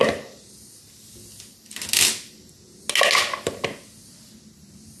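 Slime-coated plastic toy animals being handled and dropped into a bowl: a few short knocks and rustles, spread out, with a quick cluster of them a little after the middle.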